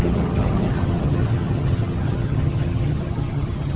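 Safari ride truck running as it drives along, a steady low engine hum whose pitch steps up about a second in.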